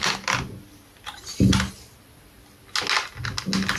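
Scattered light clicks and small knocks in a few short clusters: an Allen key working the bar bolt of a plastic mini cordless chainsaw while the tool body is handled, as the chain is tightened.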